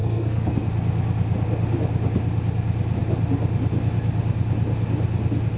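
Cabin of a KiHa 40 series diesel railcar running along: the underfloor diesel engine drones steadily over the rumble of wheels on rail, with a brief sharp sound near the end.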